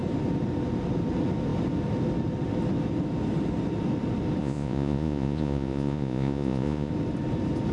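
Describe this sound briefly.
Steady cabin roar inside an Airbus A320-200 in flight, heard from a window seat by the wing: jet engines and rushing air, with two faint steady hums, one about an octave above the other.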